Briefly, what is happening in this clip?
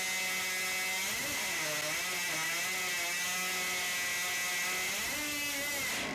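High-revving two-stroke engine running under dyno brake load.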